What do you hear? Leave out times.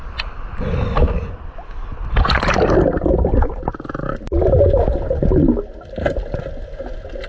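Water sloshing and gurgling around a swimmer in the sea, with scattered clicks and knocks and a steady hum underneath.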